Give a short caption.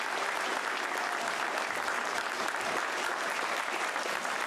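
Audience of schoolchildren applauding.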